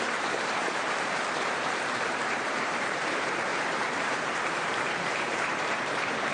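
Large audience applauding steadily, many hands clapping without a break.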